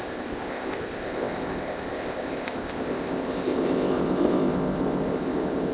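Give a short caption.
Surf breaking and washing over shoreline rocks, with wind buffeting the microphone.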